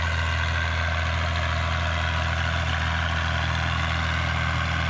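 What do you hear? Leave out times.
Six-cylinder Martin Diesel Z 8602.12 turbo engine of an Ursus 1634 tractor, with a straight-through stainless-steel exhaust pipe, running steadily under load while pulling a disc harrow.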